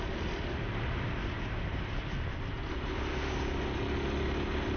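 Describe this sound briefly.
Honda Super Cub C125's single-cylinder four-stroke engine and exhaust running while riding through town streets. Its pitch rises and falls as the bike speeds up and slows, over a steady rush of wind and road noise.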